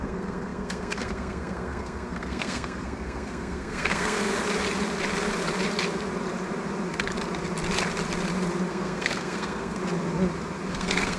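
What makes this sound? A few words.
honey bees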